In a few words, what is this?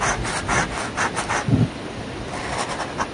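marker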